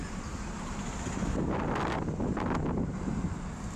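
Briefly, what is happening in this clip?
Road and engine noise of a moving car heard from inside the cabin, with wind buffeting the microphone.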